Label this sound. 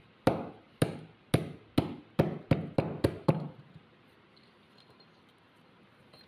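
clay crushing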